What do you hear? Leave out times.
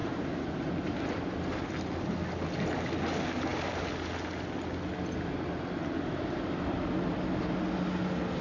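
Volvo EC480D excavator working: its diesel engine and hydraulics run steadily.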